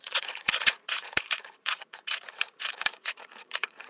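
Lipstick tubes pulled one after another out of a plastic grid drawer organiser, a rapid, irregular run of clicks and clacks of plastic and metal cases knocking together and against the dividers.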